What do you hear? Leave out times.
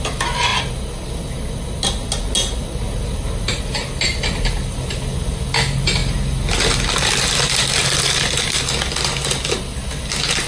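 Plastic Buldak instant-noodle packet crinkling in the hands as it is opened and tipped out over a pot, in repeated crackly stretches.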